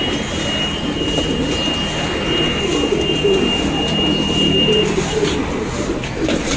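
Domestic pigeons cooing in low, repeated warbling coos. A louder burst of noise comes in near the end.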